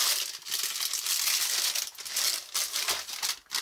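Plastic packaging crinkling and rustling as it is handled, on and off.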